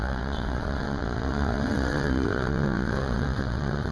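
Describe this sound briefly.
Street traffic on the road alongside: cars and motorbikes passing with a steady wash of engine and tyre noise.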